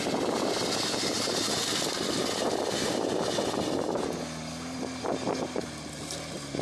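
Jeep Wrangler driving off-road through tall grass, its engine running under a dense rushing noise. About three and a half seconds in this gives way to a 4x4's engine idling steadily, with a few light clicks.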